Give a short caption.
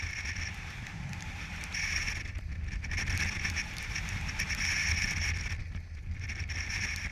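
Snowboard sliding and carving through soft snow: a hiss that swells and drops off with each turn, over a steady low wind rumble on the pole-mounted action camera's microphone.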